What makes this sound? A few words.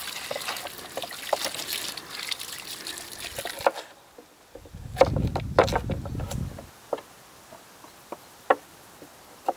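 food preparation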